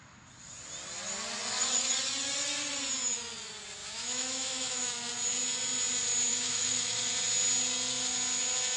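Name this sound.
drone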